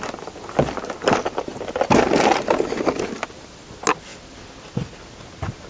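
Footsteps and handling knocks on a boat deck as a cooler is carried aboard and set down, with a stretch of rustling and crinkling in the middle and one sharp knock about four seconds in.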